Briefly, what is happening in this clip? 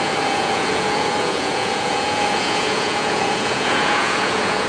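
Slaughter-line machinery running: a steady mechanical drone with two steady hum tones, as the overhead shackle chain conveyor and pumps work.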